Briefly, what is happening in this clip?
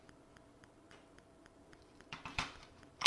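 A Blu-ray disc being worked off the plastic hub of a steelbook's disc tray: faint handling ticks.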